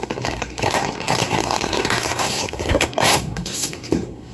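Packaging being handled: dense, irregular crinkling and rustling with many small crackles, dying away in the last second or so.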